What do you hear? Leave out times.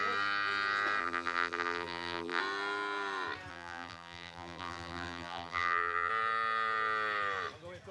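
Bali cattle mooing: about five loud, long moos one after another.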